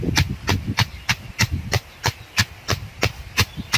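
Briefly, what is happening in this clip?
Stone pestle pounding in a stone mortar, crushing garlic cloves into a lemongrass spice paste.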